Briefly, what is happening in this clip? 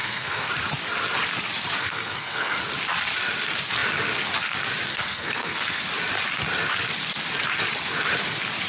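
Footsteps on a gravelly dirt forest path: a string of short crunches and sharper clicks over a steady background hiss.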